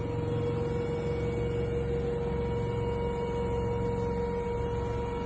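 Westland Lynx Mk7 helicopter in flight, heard from inside the cockpit: the twin Rolls-Royce Gem turboshafts and rotors give a loud, steady drone with a constant mid-pitched whine over a low rumble.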